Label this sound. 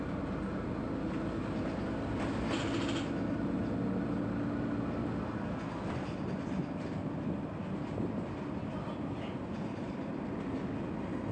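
bus engine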